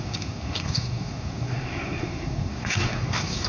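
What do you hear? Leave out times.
Baseball cards being handled and flipped through: near silence broken by a handful of faint, sharp clicks of card stock.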